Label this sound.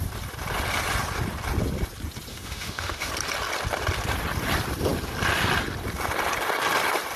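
skis on snow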